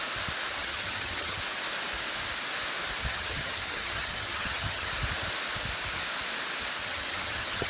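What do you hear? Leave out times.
Small waterfall falling down a rock face and splashing into a shallow pool in a steady hiss.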